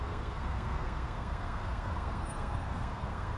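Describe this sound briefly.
Car being driven: a steady low rumble of engine and tyre noise.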